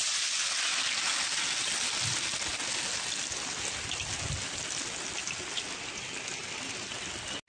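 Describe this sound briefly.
Hot oil sizzling in a karahi as batter-coated stuffed kakrol (spiny gourd) deep-fries.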